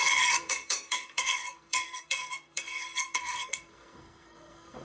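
Metal spoon clinking and scraping against the bottom and sides of a stainless steel pot as butter is stirred in a little water to melt it. The clinks come thick and fast, then thin out about four seconds in.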